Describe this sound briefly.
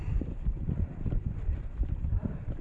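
Wind buffeting the microphone over a mountain bike rattling along a bumpy dirt trail, with frequent sharp clicks and knocks from the bike as it rides over rough ground.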